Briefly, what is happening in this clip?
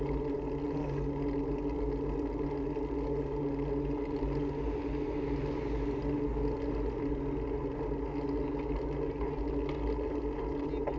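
A motor running at a steady pitch as the vehicle carrying the camera cruises along a road, over a low rumble.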